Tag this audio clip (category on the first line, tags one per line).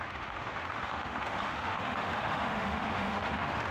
Sound effects > Vehicles
driving
electric
vehicle